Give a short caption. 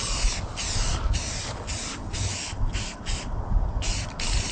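Aerosol spray paint can hissing in many short bursts with brief pauses between them.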